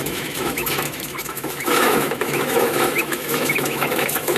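Quail giving a few short, soft rising peeps over a light pattering and scratching of the birds moving about a plastic feeding tub, which gets busier about two seconds in.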